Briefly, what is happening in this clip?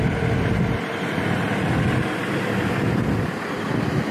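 Vehicles in a slow convoy driving past, a Land Rover Defender and saloon cars, with engine hum and tyre noise on the road.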